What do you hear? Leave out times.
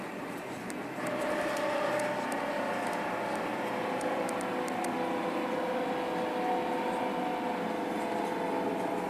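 Berlin S-Bahn class 480 electric train running and slowing down, heard from the driver's cab: a steady rumble of wheels on the track with a few humming motor tones.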